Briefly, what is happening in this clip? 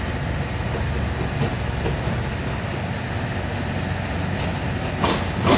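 A State Railway of Thailand diesel railcar train pulls slowly into the platform. Its engine rumbles low and grows louder as it comes alongside.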